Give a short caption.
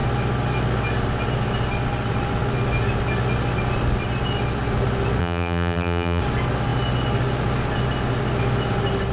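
Kubota tractor's diesel engine running steadily under load while pulling a wheel rake through hay, a constant low engine note with steady higher whines over it.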